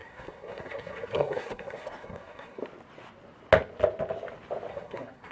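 Hard plastic treat-dispensing toy being pushed and rolled across a wooden floor by a dog's nose, clattering irregularly, with one sharp, loud knock nearly three and a half seconds in.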